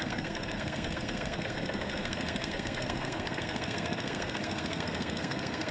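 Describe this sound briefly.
Kubota RT120 power tiller's single-cylinder diesel engine running with a rapid chugging beat as the tiller hauls a trailer of rice sacks bogged in deep mud.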